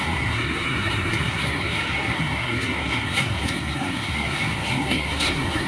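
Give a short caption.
New Holland 1545 combine harvester running while cutting rice.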